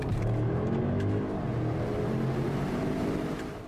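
Range Rover Sport's supercharged V8 accelerating, heard from inside the cabin: the engine note climbs, drops with a gear change about one and a half seconds in, climbs again, then fades out near the end.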